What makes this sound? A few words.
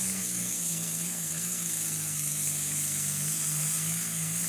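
tractor engine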